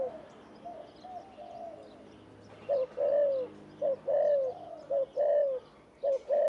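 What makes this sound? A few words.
dove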